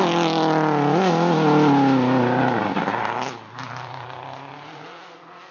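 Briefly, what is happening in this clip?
Rally car engine at high revs, its pitch falling steadily.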